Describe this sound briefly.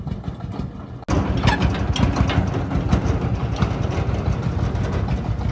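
Công nông farm truck's single-cylinder diesel engine running under load as the truck drives across a field.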